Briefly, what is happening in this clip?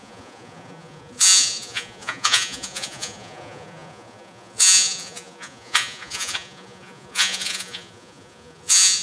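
A click-type torque wrench snapping sharply again and again, with lighter clicks of ratcheting between, as the main bearing cap bolts on the Continental F245 block are torqued down.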